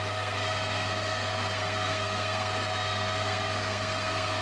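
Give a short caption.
Metal lathe running steadily with the part spinning, an even motor and drive hum that holds the same pitch throughout.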